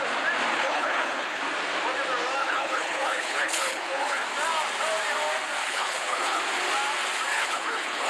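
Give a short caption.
A pack of dirt-track sport modified race cars running hard, many engines rising and falling in pitch at once as they race through the turns. The sound is loud and steady.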